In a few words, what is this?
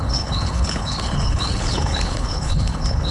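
bird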